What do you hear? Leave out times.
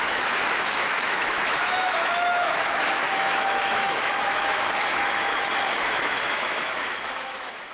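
Audience applauding, breaking out suddenly and holding steady.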